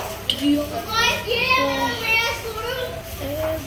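Young children's voices chattering and calling out, high-pitched, busiest in the middle stretch.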